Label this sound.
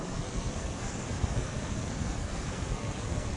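river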